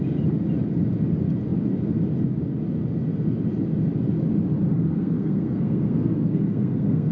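Cabin noise of a Ryanair Boeing 737-800 airliner in flight, heard from a window seat near the wing: a steady, even, low rumble of jet engines and airflow.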